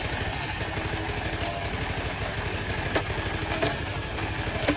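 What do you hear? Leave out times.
Engine-driven table saw running steadily.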